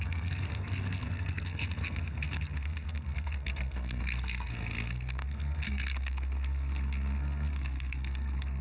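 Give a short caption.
Polaris snowmobile engine running as the sled travels over snow, its engine note shifting now and then with the throttle.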